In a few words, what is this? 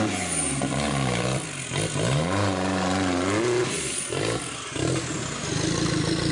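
car engine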